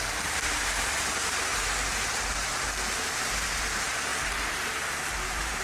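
Apple cider vinegar sizzling hard in a hot frying pan on caramelized brown sugar and onion: the vinegar deglazing the caramel. A dense, steady hiss that eases a little as it goes on.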